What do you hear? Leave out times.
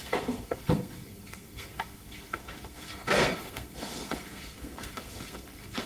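Plastic trim clips being pressed into a car door trim panel: a few sharp clicks and snaps with quiet handling between them.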